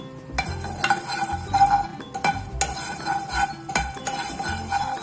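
Spatula stirring dry-roasting peanuts and chana dal in a nonstick frying pan, starting about half a second in. The nuts and lentils rattle and scrape against the pan with many sharp clicks.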